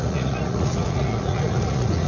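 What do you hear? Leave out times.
Steady drone of a moving metro bus heard from inside, with the engine's low hum running evenly.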